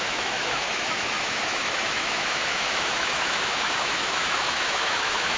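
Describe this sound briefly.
Shallow mountain stream rushing over rocks in small cascades: a steady, full hiss of running water.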